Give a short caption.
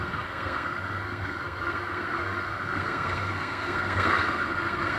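Motorcycle engine running at riding speed under a steady rush of wind over the microphone.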